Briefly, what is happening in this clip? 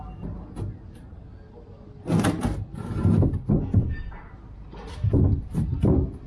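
A rigid moulded boat panel being handled and fitted into place.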